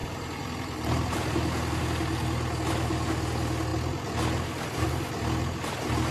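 Heavy engine running steadily, a low truck-like rumble that grows a little louder about half a second in.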